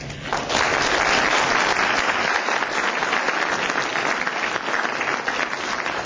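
Lecture audience applauding in a hall, the clapping starting about half a second in, fullest over the next two seconds and then easing off a little.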